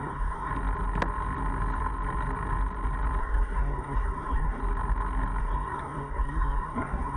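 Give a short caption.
Wind buffeting the microphone of a bike-mounted camera over the rumble of a Mongoose Argus fat bike's tyres rolling on a gravel road.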